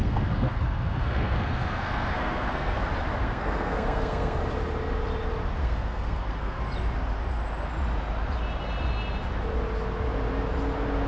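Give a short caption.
Road traffic running steadily with a heavy low rumble.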